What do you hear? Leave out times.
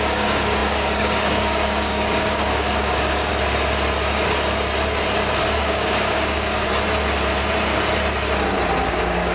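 Hook-lift truck's diesel engine running steadily while it powers the hydraulic arm tipping a loaded skip bin.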